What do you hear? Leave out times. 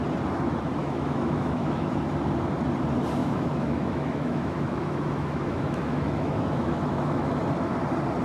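Rubber-tyred Montreal metro train running through a tunnel, heard from inside the car: a steady rumble with a low hum.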